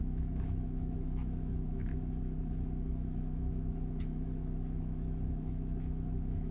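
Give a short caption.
A steady machine hum with a low rumble, unchanging throughout. Over it, a few faint scuffs and knocks as a rubber ATV tire and inner tube are worked onto a steel rim by hand.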